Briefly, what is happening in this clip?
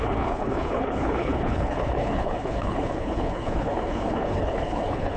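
Motor scooter being ridden on a road: steady engine and road noise.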